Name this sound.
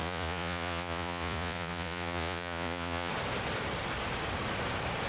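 wind and water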